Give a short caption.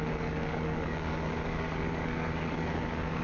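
Yamaha MT-07's 689 cc parallel-twin engine running steadily under way.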